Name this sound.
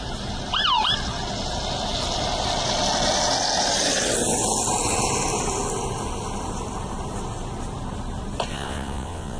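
siren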